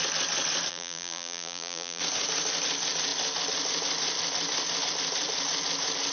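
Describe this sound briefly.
Teletype Model 14 keyboard typing reperforator running continuously, printing characters and punching paper tape with a fast, steady mechanical clatter.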